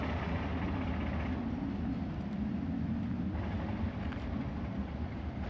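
Alco diesel locomotive at the head of a ballast train, its engine running steadily with a low hum as it approaches slowly.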